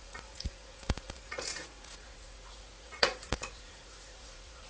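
Chopsticks clicking and clinking against a steel batter bowl and frying pot: a few sharp, separate knocks, the loudest about a second in and a pair more about three and a half seconds in, with a brief scrape between them.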